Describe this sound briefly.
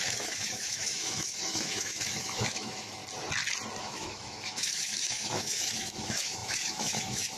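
Shark vacuum cleaner sucking up a pile of fluff, popcorn kernels and craft bits from carpet: a steady rush of air with constant rattling and clicking as the debris is pulled up the wand, louder in surges as it bites into the pile.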